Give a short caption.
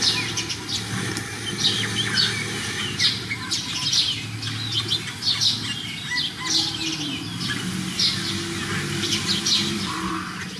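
Birds chirping.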